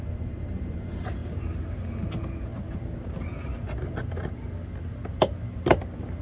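Light clicks and knocks of hand tools and plastic trim as work goes on inside a car's rear seat area, with two sharp clicks about half a second apart about five and a half seconds in, over a steady low hum.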